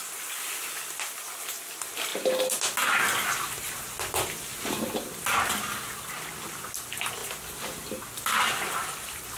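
Metal skimmer scooping boiled vegetables out of a wok and tipping them into a stainless steel basin: irregular metal clinks and a few wet splashes, with water dripping from the scoop.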